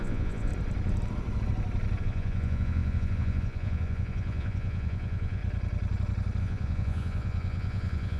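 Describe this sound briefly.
Royal Enfield Super Meteor 650's parallel-twin engine running as the motorcycle rides along.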